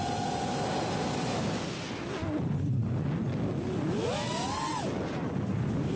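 Brushless motors and propellers of a 5-inch FPV quadcopter whining with the throttle: the pitch holds steady for about two seconds, falls away as the throttle drops, then sweeps up sharply about four and a half seconds in and falls again, over a rush of wind.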